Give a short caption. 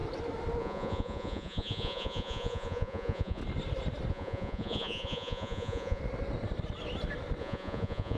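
Rental go-kart driven at speed around an indoor track, heard from the driver's helmet: a steady rumble of wind and tyre noise with the kart's motor tone rising and falling through the laps, and brief high squeals several times as it corners.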